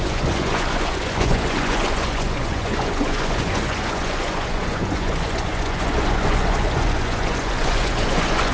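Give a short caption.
Toyota RAV4 driving through puddles and mud on a flooded track, its engine a low hum under a steady rush and splash of water against the body.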